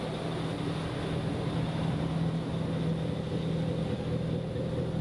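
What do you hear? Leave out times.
1986 Chevrolet Caprice engine idling steadily through a cat-back straight-pipe exhaust with flat tips.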